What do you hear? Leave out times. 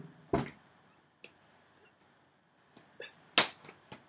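Hands slapping and rubbing together in a few sharp smacks.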